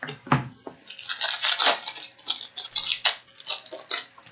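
Upper Deck Series 2 hockey card retail pack being opened: its wrapper crinkles and tears in a quick run of rustling crackles, after a few light taps of cards set down on the counter.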